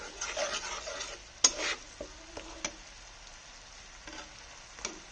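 Metal spatula stirring and scraping a sizzling onion-and-spice paste as it fries in oil in a frying pan. There is one sharp knock about one and a half seconds in and a few lighter taps, and then the stirring eases off, leaving a faint steady sizzle.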